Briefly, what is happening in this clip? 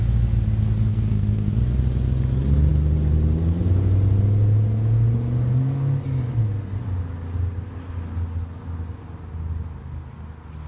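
BMW E34 540i's V8 engine running with a deep rumble, its revs rising and falling several times.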